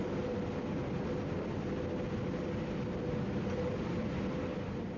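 Car ferry's machinery running steadily alongside the wharf: a low rumble with a constant hum.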